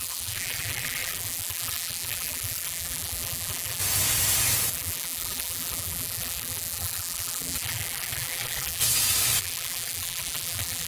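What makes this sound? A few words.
frying fish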